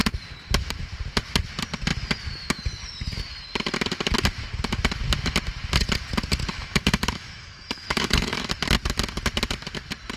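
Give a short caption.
Fireworks display: a dense barrage of shell bursts, bangs and crackling pops.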